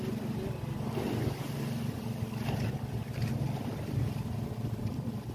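A boat engine running steadily with a low hum, under wind and sea noise, with a few sharp slaps of waves against the hull and bamboo outrigger.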